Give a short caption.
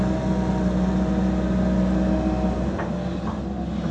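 Komatsu PC200LC crawler excavator's diesel engine running steadily under hydraulic load, with a steady whine over it as the machine digs, swings and dumps soil. A few sharp knocks stand out at several moments.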